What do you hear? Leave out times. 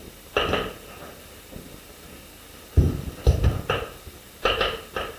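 Chalk writing on a blackboard: irregular short taps and scratches as strokes are made.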